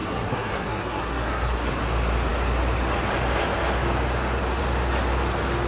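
A low, steady rumble with a wash of noise above it, growing a little louder about one and a half seconds in.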